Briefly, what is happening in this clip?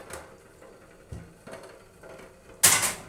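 Kitchen scissors snipping green chillies over a stainless-steel pot, a few spaced clicks.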